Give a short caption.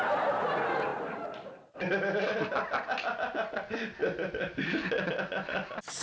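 People laughing, a run of snickering and chuckling.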